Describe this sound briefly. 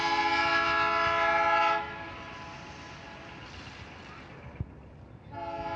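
Diesel locomotive's multi-tone air horn sounding two long blasts from an approaching train.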